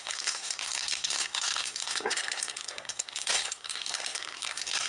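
Plastic-foil wrapper of a Yu-Gi-Oh Duelist Pack booster crinkling as it is handled and torn open, a rapid, irregular crackle.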